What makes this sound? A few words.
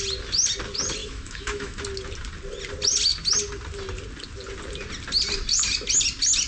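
songbird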